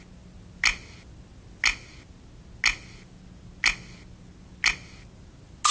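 Countdown leader ticking: a short sharp tick once a second, five times, over a faint low hum. Near the end comes a louder, longer beep-like click, then the sound cuts off.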